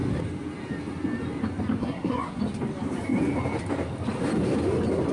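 Passenger train running along the track: a steady low rumble with irregular knocks from the wheels.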